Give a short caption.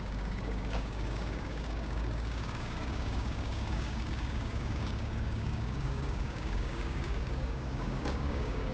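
Busy street traffic: a steady rumble of passing cars and trucks.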